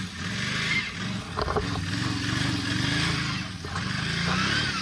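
Can-Am Outlander 570 ATV's V-twin engine running under load while the quad is ridden over rough, soft ground. Its pitch rises and falls with the throttle and climbs near the end. A knock comes about one and a half seconds in.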